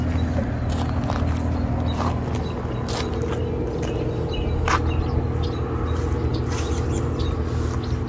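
Outdoor ambience: a steady low hum under light footsteps and scuffs on mulch and gravel, with scattered clicks and a few faint bird chirps; one sharper click comes about four and a half seconds in.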